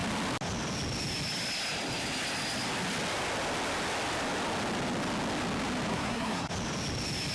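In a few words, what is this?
jet engine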